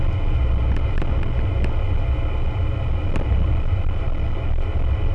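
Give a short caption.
Rotax 912 ULS four-cylinder boxer engine and propeller of an Aeroprakt A22LS Foxbat ultralight droning steadily in cruise flight, heard inside the open cockpit with wind noise.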